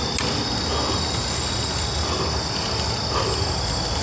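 Night chorus of crickets and other insects: several steady high-pitched trills holding on without a break. A single sharp click sounds about half a second in.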